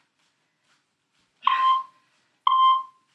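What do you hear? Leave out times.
Heavy exhalations from a woman working through mountain climbers, with an interval timer counting down.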